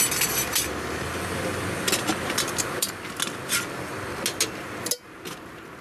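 Light metal clinks and taps of a camp kettle and its lid being handled, about a dozen sharp ticks over five seconds, over a steady rush that cuts off abruptly about four and a half seconds in.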